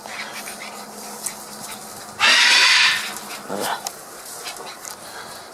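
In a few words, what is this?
puppy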